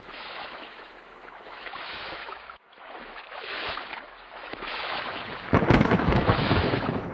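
Thunderstorm: rumbling thunder over a rain-like hiss, swelling and fading several times, with the loudest rumble about five and a half seconds in.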